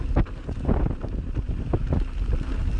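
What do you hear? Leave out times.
Mountain bike ridden over a rough dirt singletrack: wind rushing over the microphone and tyre rumble, with frequent sharp knocks and rattles as the bike hits bumps.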